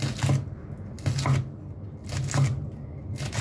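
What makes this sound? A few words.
kitchen knife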